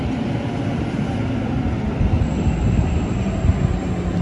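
Double-deck electric suburban train pulling slowly out of the platform, a steady low rumble. A faint thin high whine joins it about halfway through.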